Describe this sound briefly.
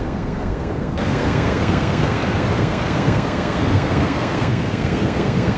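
Waterfall and creek rapids rushing, a steady full hiss of falling and churning water.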